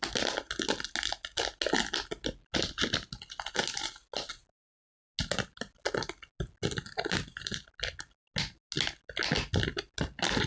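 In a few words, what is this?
plastic packet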